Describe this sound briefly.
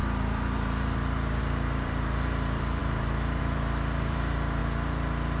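Pressure washer running steadily, a motor drone under the hiss of the wand's jet spraying onto deck boards.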